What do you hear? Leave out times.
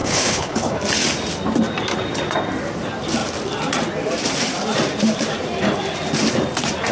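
Thin paper kites rustling and crinkling in short bursts as they are handled, laid out and pressed flat.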